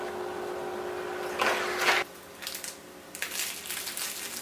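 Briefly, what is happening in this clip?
Clear plastic toy packaging being handled.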